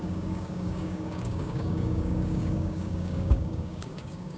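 Steady low hum of a fishing boat's engine running, with a single sharp knock about three seconds in.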